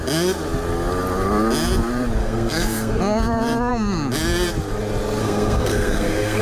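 Two-stroke 50cc dirt bike engine, heard from on board while riding, revving up and down several times, then holding a steady throttle for the last few seconds.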